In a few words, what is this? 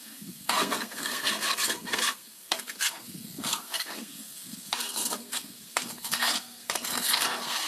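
frying vegetables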